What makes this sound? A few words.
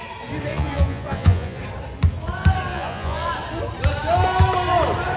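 buzzer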